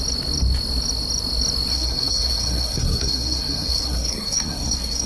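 Night insects calling, crickets by the sound: a steady high trill with a second insect's short chirps repeating about three times a second. Low handling rumble under it, with a knock about half a second in.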